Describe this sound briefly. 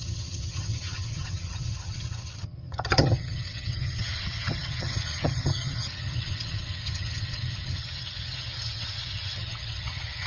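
Thin-sliced pork belly sizzling steadily as it fries in oil in a wok while being stirred with wooden chopsticks. A few sharp knocks of the chopsticks and meat against the pan.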